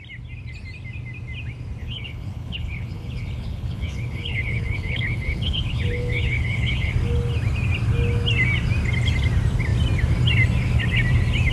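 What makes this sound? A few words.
birds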